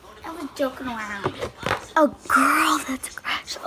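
A girl's voice talking quietly, half-whispered and unclear, with a single sharp click about two seconds in.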